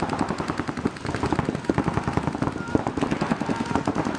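Several paintball markers firing rapid, overlapping strings of shots, a dense crackle of pops with no let-up.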